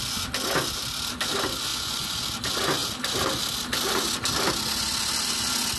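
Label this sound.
incense stick machine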